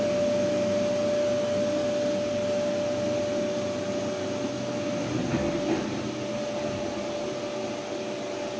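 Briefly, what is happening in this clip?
A machine running steadily: an even whir with a constant whining tone, and a few soft thumps.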